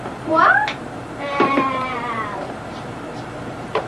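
A domestic cat meowing twice: a short rising meow, then a longer one that trails down at the end.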